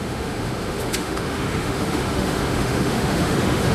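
Steady low rumbling background noise that slowly grows louder, with a faint click about a second in.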